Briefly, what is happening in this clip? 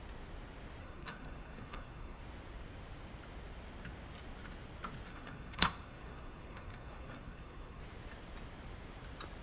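Scattered light clicks and taps of metal parts as the Beocord 5000 tape drive's head-carrier plate is wiggled and jiggled by hand to make it fall into place.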